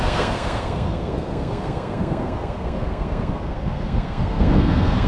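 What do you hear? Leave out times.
Sea waves washing onto a beach, with wind buffeting the microphone as a low rumble.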